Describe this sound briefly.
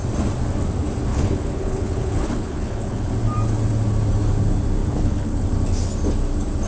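Cabin noise of a route bus on the move: a steady engine and road hum, with a few light clicks and rattles from the interior.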